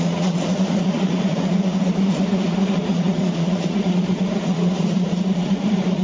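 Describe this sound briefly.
Red S-Bahn electric multiple unit passing close along the platform, loud rolling and motor noise with a low hum.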